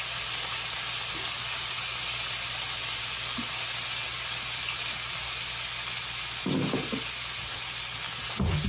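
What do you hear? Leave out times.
Chicken breast pieces sizzling in olive oil in a nonstick frying pan.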